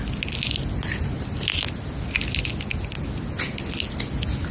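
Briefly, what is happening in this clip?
Butter slime squeezed and pressed by hand, giving scattered small crackles, clicks and sticky pops.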